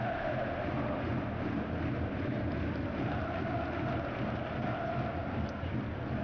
Bayer04 Leverkusen gegen Werder Bremen (1:0), Supporters, Fußballspiel, Fans singen
Leverkusen, Deutschland, 18 August 2011